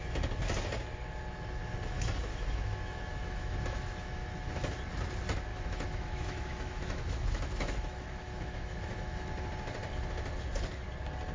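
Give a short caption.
Ride noise inside an Isuzu Almazora minibus on the move: a steady engine and road rumble with frequent clicking rattles from the body and fittings.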